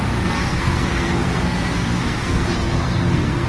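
Steady low mechanical hum under outdoor background noise, with no club strike yet.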